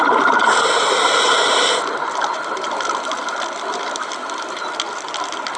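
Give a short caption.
Scuba regulator breathing heard underwater.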